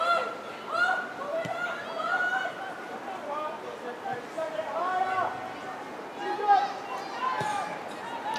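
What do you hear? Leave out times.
Football stadium ambience: faint, distant voices calling and shouting on and around the pitch over a low crowd murmur.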